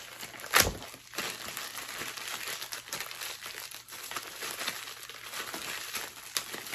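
Plastic packaging crinkling and rustling as a Funko Soda figure is unwrapped from its can, with one sharp click about half a second in.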